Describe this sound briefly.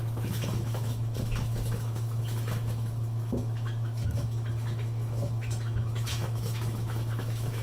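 Two young kusimanses (small mongooses) scampering and scuffling on a wooden floor.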